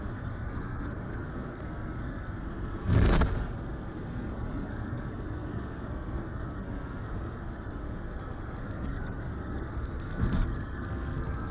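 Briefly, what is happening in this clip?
Steady road and engine noise heard from inside a moving car's cabin.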